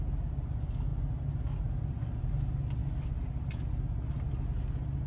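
Steady low rumble of a vehicle idling, heard from inside the cabin, with a few short faint clicks and rustles as cups and items are handled.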